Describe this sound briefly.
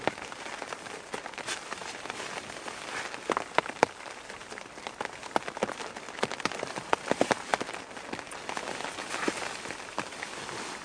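Rain falling on a canvas tarp shelter, heard from inside: a dense, irregular patter of drops with some louder single taps among them.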